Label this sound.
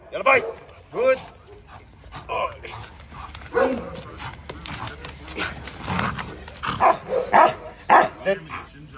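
dog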